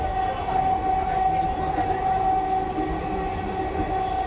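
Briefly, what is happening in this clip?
Electric metro train running, heard from inside the carriage: a steady electric whine with several overtones over a low rumble.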